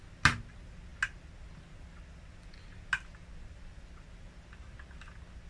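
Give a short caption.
Scattered light plastic clicks and knocks from a Lego garbage truck being handled on a wooden table, about six spread unevenly.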